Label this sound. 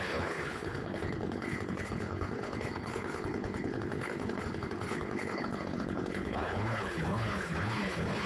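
chainsaw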